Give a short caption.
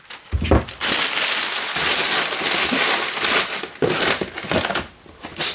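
Brown kraft packing paper being crumpled and stuffed into a cardboard shipping box: a long run of crinkling and rustling with sharp crackles, broken by a couple of dull thumps from the box being handled.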